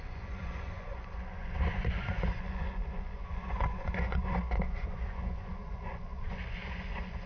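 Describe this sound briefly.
Wind rushing over the camera microphone of a paraglider in flight, a steady low rumble broken by about eight sharp knocks.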